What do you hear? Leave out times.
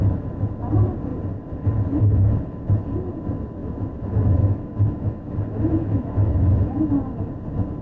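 Running sound inside a Yui Rail 1000-series (late-batch) monorail car with a Hitachi IGBT VVVF inverter drive: a heavy, pulsing low rumble from the rubber-tyred running gear, with a faint steady whine.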